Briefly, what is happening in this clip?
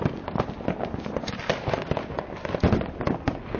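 Fireworks and firecrackers going off in a dense, continuous barrage of bangs and crackling, with no pause between reports.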